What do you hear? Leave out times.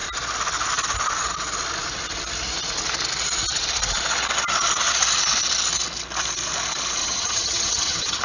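RC buggy driving on ice.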